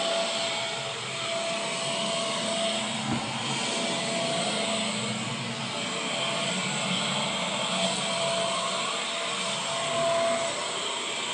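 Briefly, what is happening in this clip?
Bagless upright vacuum cleaner running steadily as it is pushed back and forth over carpet, its motor whine joined by a thin steady tone that comes and goes.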